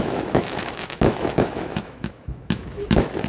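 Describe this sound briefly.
A 25-shot "Silver Thunder" consumer firework cake firing shot after shot: launch thumps and overhead bursts with dense crackling, in a near-continuous run broken by a few brief lulls.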